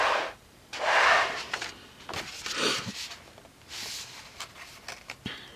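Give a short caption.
Paper pages of an art journal being handled and turned by hand.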